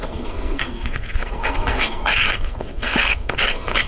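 Light handling of a small plastic pot of embossing powder and paper on a craft tray: one sharp click a little under a second in, then several short, soft scrapes and rustles.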